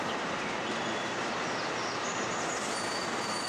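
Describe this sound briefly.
NJ Transit Bombardier MultiLevel coaches rolling past with a steady rush of steel wheels on rail and a few sharp clicks.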